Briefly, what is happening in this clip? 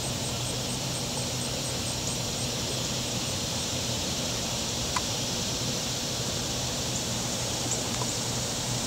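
Outdoor ambience.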